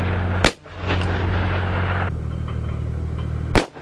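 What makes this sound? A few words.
gunshot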